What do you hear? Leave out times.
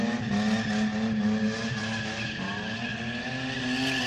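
A car doing burnout donuts, its tyres spinning on the pavement.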